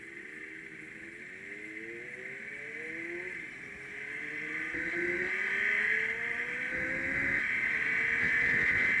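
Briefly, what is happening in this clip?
BMW GS boxer-twin motorcycle engine pulling away and accelerating up through the gears.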